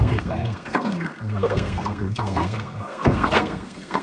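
A rowboat's oars dipping and splashing in water as the boat is rowed along, with a louder splash about three seconds in.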